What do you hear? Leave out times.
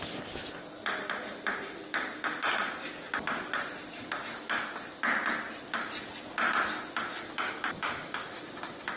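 Chalk writing on a chalkboard: a run of irregular sharp taps and short scratches as the letters go down, with brief pauses between words, over a faint steady hum.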